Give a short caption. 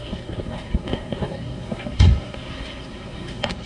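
A few sharp knocks and thumps.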